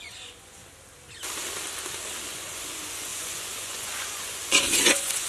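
Onion and spice masala frying in hot oil in an iron kadai. After a quieter first second or so it gives a steady sizzle, with louder irregular scraping and knocks from about five seconds in.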